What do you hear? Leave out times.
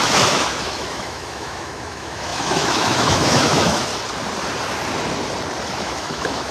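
Small Gulf of Mexico waves lapping and washing up on a sand beach.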